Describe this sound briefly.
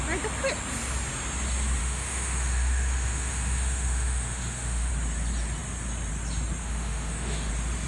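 Outdoor city-park ambience: a steady high insect drone.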